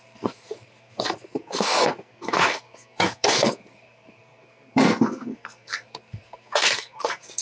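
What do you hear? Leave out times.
Crinkling and tearing of the plastic wrap on trading card packs and their box as the packs are pulled out and opened, in irregular bursts with short gaps.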